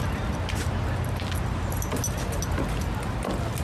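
Footsteps in flip-flop sandals on concrete and then wooden steps, sharp clicks about every half to three-quarters of a second, over a steady low rumble.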